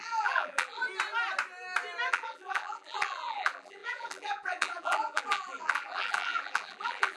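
A small group of women cheering and shouting excitedly, with scattered hand clapping that comes thickest from about a half to five and a half seconds in.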